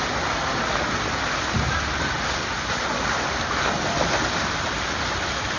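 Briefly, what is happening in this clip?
Water rushing steadily out of a water slide's outlet and splashing into the pool.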